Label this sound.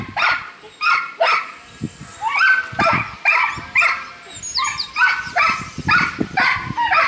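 dog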